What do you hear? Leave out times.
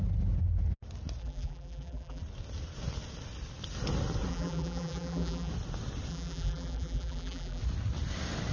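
Sauce-basted rosemary pork ribs sizzling on a grill grate over an open fire, a steady sizzle.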